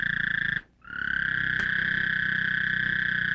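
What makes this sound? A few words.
drone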